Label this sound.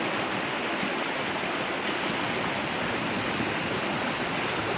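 stream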